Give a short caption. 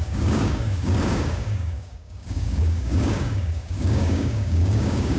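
440 big-block V8 with a tunnel-ram intake running in the car.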